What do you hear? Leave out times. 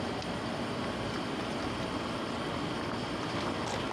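Steady background hiss.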